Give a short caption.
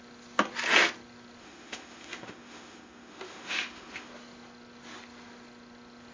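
Screwdriver working the Torx and Phillips screws out of a Porter-Cable pancake compressor's shroud: runs of small clicks, scrapes and rattles of the driver tip, screws and housing, coming in clusters with pauses between them.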